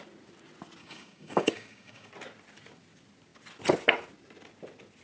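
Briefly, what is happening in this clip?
Card divider sheets being handled and slipped onto the metal rings of a ring-bound planner: a few quiet, short rustles and clicks.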